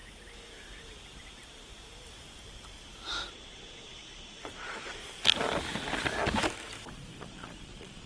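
Steady low wind and water noise on a fishing boat, with a cluster of clattering knocks and rattles lasting about a second, starting a little before five and a half seconds in.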